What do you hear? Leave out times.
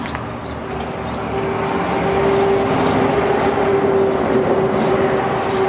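A steady engine drone.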